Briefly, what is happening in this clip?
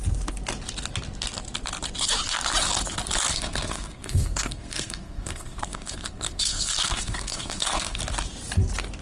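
Cellophane trading-card pack wrappers crinkling and tearing as packs are opened and cards handled.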